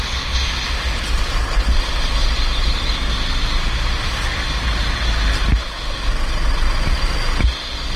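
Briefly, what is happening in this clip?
Racing kart at speed: its small engine running under load, with heavy wind rumble on the microphone. A few sharp knocks with brief drops in level punctuate it.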